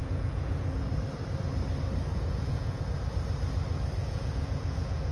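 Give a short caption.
Amtrak diesel passenger locomotive running with a steady low drone and hum.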